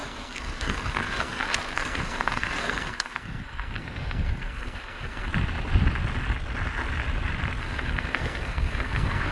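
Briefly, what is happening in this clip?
Mountain bike tyres rolling over a gravel-and-dirt singletrack, a steady gritty hiss with scattered rattles and clicks from the bike.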